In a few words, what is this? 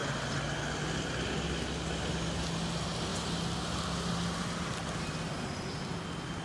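car engine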